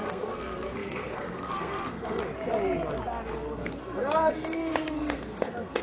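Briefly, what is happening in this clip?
Children's voices shouting and calling across an outdoor rugby pitch.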